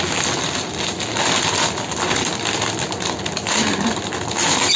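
Crinkling and rustling of a large plastic foil gift bag as it is handled and pulled open, with a louder crackle a little before the end.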